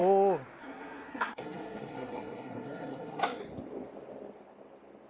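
Electric fans humming steadily, loud enough to spoil the recording. A voice calls out a drawn-out "oh~" at the start, and two sharp clicks come about two seconds apart, typical of golf balls being struck off the mat.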